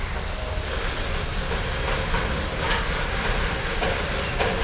Soundscapes > Urban
Versova Andheri Mumbai Construction Urban December 2025 2
Construction sounds of tall buildings captured among shorter buildings. Interesting decay of jackhammer hammer drill circular saw sounds. Captured in Inlaks, a housing society of old short 3 storey buildings set to be demolished. Part 2 of 2